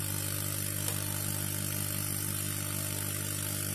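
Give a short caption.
A steady low machine hum.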